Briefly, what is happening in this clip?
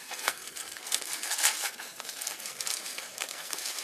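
Honeycomb paper (Magnolia Doo-Bee-Pops) crinkling and rustling as it is handled and pressed together by hand: continuous crinkling with small crackles.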